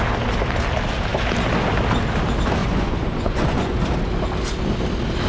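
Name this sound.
vehicle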